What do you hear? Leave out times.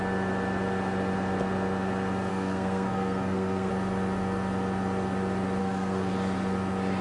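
A steady electrical hum made of several held tones, with the lowest the loudest. It is unchanging throughout, and nothing else stands out.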